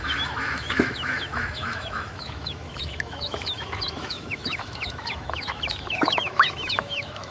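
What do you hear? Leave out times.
Ducklings peeping: a near-constant run of short, high peeps, with a few lower calls and a few sharp clicks.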